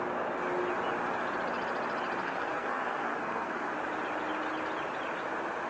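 Twin electric motors and propellers of a Flightline F7F Tigercat RC warbird droning steadily in flight, with a faint propeller tone that slides slightly down in pitch as the plane passes.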